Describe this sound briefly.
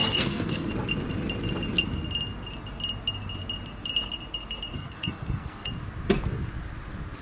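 Toyota Hiace van's engine and tyres rumbling low as it rolls slowly across grass.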